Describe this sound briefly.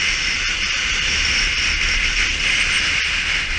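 Steady rush of wind buffeting the camera microphone during a fast straight downhill ski run, with the hiss of skis running over packed snow.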